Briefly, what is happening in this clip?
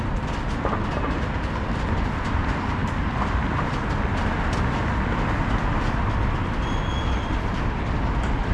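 City street traffic noise.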